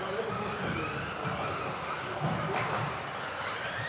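Several electric RC off-road cars racing together, their motors whining and sliding up and down in pitch as they accelerate and brake, with one clear rising whine near the end.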